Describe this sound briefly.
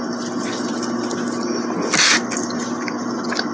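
Close-up chewing and crunching of a fried chicken strip.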